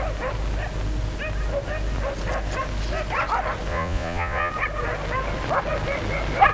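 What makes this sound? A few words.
dog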